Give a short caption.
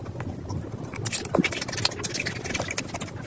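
Close-miked chewing of deep-fried samosas: crunching pastry and wet mouth clicks and smacks.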